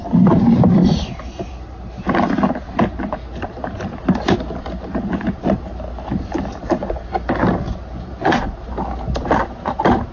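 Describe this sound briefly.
Irregular hard plastic clicks and knocks from a Mighty Fleet Titans toy garbage truck and a small plastic toy trash can being handled, as the can is set on the truck's lift arm and the arm is worked by hand.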